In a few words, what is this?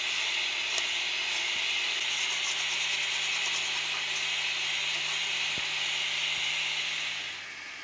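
spray can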